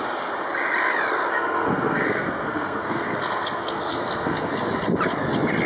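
Black-headed gulls and jackdaws calling, many short calls overlapping. A single brief thump about five seconds in.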